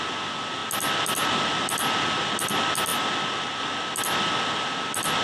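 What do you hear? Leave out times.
Computer mouse clicking: a dozen or so sharp clicks at irregular spacing, many in quick press-and-release pairs, over a steady hiss and a faint steady tone.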